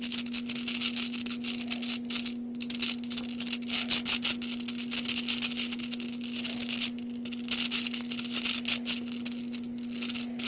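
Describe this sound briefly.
Plastic balls of a Hungarian Rings puzzle clicking and rattling in rapid runs as the rings are rotated by hand, over a steady low hum.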